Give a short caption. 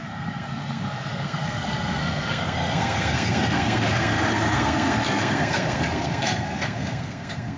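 Claas Arion tractor towing a trailer driving past.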